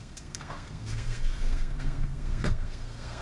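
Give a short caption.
Cardboard shipping box opened by hand.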